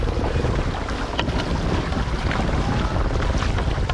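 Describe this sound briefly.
Water rushing and splashing along an outrigger canoe's hull as the crew paddles at race pace, with heavy wind buffeting on the microphone making a steady low rumble.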